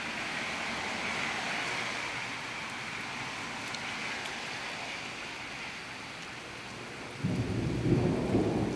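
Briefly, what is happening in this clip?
Steady hiss of heavy rain.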